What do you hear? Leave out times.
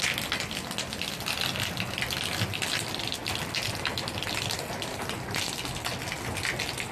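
Rain falling steadily at night, a dense hiss of drops pattering and splashing on hard surfaces.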